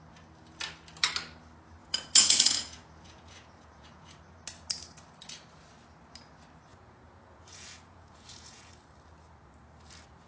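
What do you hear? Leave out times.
Scattered metallic clinks and knocks of hand tools and sockets against the ATV's steel front steering knuckle and ball-joint hardware.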